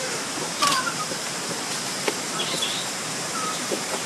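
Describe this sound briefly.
Near quiet, with faint short chirping calls scattered throughout and a few soft clicks.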